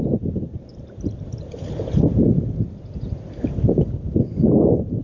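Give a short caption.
Wind buffeting the camera microphone in irregular gusts, with grass and brush rustling as someone moves along a pond bank.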